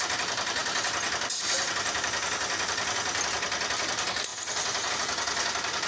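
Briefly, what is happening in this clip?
A plastic bottle-making moulding machine running through its cycle: a steady mechanical rattle and hum.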